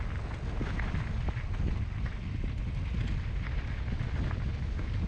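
Wind buffeting the microphone during a ride on a rough dirt road: a steady low rumble with scattered clicks and rattles.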